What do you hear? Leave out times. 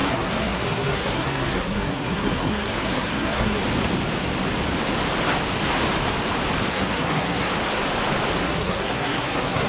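Surf breaking and washing steadily in a rough inlet, with wind buffeting the microphone.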